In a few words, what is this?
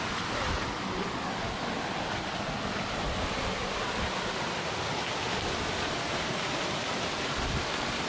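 waterfall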